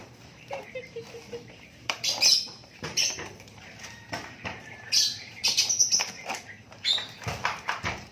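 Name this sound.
myna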